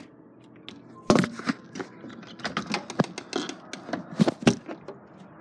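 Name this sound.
clicks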